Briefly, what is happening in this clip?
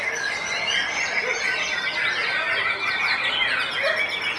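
White-rumped shama singing in its contest cage, its whistles and chirps overlapping with a dense chorus of other caged songbirds that never lets up.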